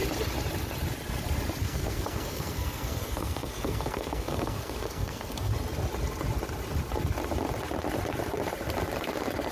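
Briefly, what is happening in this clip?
Strong wind buffeting the microphone: a steady rumble with gusts and short knocks.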